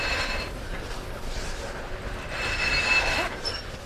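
Rope halyard hauled through the wooden blocks of a sailing ship's rigging, the blocks squealing twice about two and a half seconds apart over a steady low rumble.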